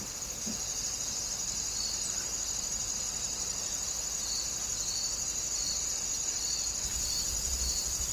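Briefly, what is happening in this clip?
Crickets chirp steadily throughout.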